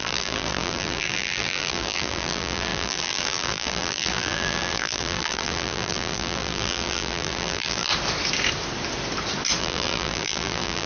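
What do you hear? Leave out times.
Rose stems being trimmed and pushed into a floral foam ball: scattered short snips, clicks and leaf rustles, with quieter gaps between.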